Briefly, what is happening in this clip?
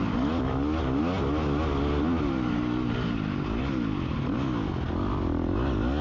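Husqvarna FC 350 four-stroke single-cylinder dirt bike engine, heard on board, revving up and down over and over as the rider accelerates, shifts and backs off around a motocross track.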